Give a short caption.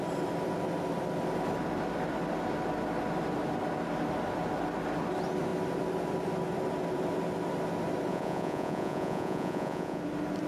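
Marwin Max E Mill CNC horizontal milling machine running under power.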